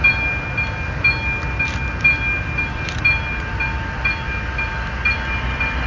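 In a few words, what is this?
diesel locomotive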